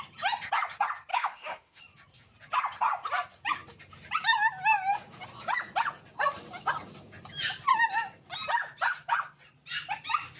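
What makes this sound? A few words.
dog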